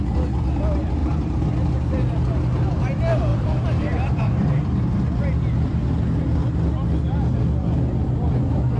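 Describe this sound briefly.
A car engine idling steadily close by, a low even rumble, with voices from the crowd in the background.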